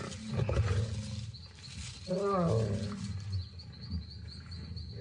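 Lions growling and snarling while attacking African buffalo, mixed with buffalo bellowing. Loud calls come near the start and again about two seconds in.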